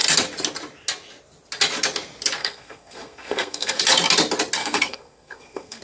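Clicks and rattles of a hard-drive caddy being worked back into a drive bay of an HP ProLiant MicroServer Gen8, in several short bursts as it is pushed and jiggled without locking in.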